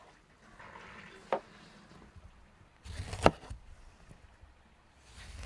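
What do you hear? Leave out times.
A flock of white domestic ducks quacking, in several bursts of short calls.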